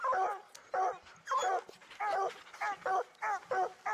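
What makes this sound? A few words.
dog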